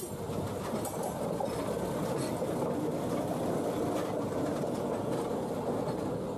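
Small diesel track-inspection locomotive passing close by, its engine running and wheels running on the rails; the sound grows louder to a peak around the middle, then eases off as it moves away.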